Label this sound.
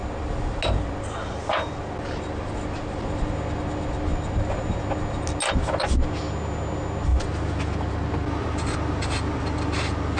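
handling clicks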